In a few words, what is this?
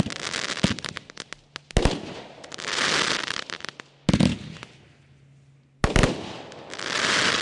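firework cake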